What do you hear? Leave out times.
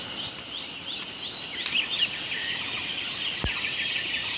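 A chorus of insects.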